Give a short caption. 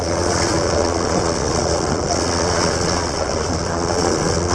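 Steady rush of wind and choppy sea water around a moving catamaran, with a faint steady hum underneath.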